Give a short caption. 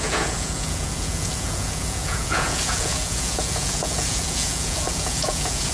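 Pork, garlic and ginger frying in a little oil in a wok: steady sizzling with small pops and the scrape of a wooden spatula stirring.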